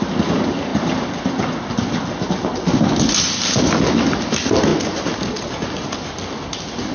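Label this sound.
horse hooves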